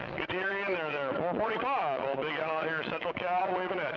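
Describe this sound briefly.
Men's voices talking over a CB radio, heard through the receiver's speaker.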